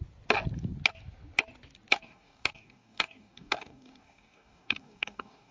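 A run of sharp chopping or striking knocks, about two a second, softer and sparser in the last couple of seconds.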